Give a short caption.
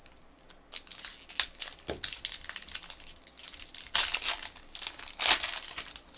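A hockey card pack being handled and opened: its cardboard box slid apart and the wrapper torn and crinkled, in a string of irregular rustles and short rips.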